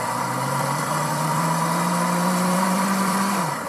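Pampered Chef Cooking Blender's motor running a margarita with no ice left rattling in the jar: the ice is fully crushed. The motor's pitch climbs slowly, then winds down and stops near the end as the blender is switched off.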